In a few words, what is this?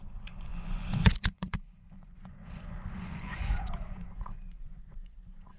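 wind noise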